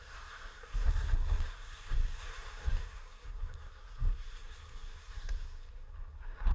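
Irregular low rumbling and buffeting on a body-worn camera's microphone, the handling and wind noise of the wearer moving about, with a few short knocks near the end.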